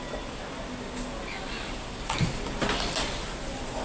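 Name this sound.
circuit board handling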